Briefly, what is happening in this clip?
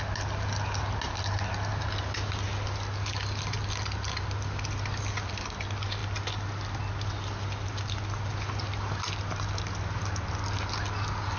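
Leonberger puppy gnawing a raw chicken frame: wet chewing with occasional sharp crunches of bone.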